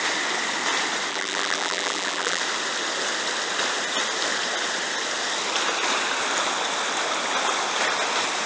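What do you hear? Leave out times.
River water rushing over rocks in shallow rapids, a steady rush.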